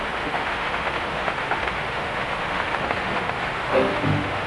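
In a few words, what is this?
film soundtrack hiss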